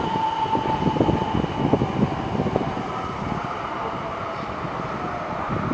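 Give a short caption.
Electric train rolling slowly through station pointwork, its wheels knocking over rail joints and switch frogs in an uneven run of clacks.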